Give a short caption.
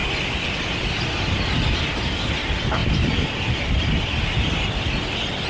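Dense chorus of many birds chirping at once, with a low rumble underneath.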